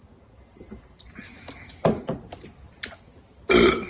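A man burps once, short and loud, near the end, just after a mouthful of hazy IPA; a softer, shorter sound comes about two seconds in.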